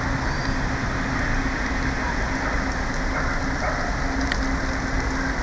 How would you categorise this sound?
Soundscapes > Nature